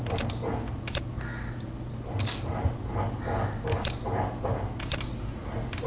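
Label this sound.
computer mouse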